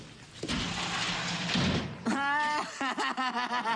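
Studio audience laughing, then a boy's voice in a held note followed by quick rhythmic laughing pulses, a mocking chuckle.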